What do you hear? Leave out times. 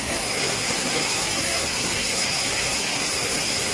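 Steady machinery roar of a POF shrink-film blown-film extrusion line and its film winder running, with a faint steady high whine over it.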